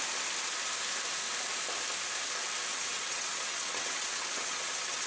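Chicken and peppers frying in a pan on a gas hob: a steady, even sizzle.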